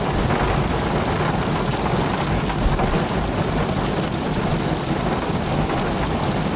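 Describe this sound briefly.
Heavy rain pouring steadily onto a flat roof.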